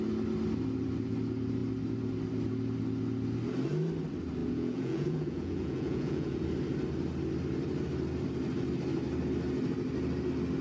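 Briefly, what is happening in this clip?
1978 Porsche 935/78 'Moby Dick' race car's 3.2-litre turbocharged flat-six running at idle, hand-blipped from the engine bay.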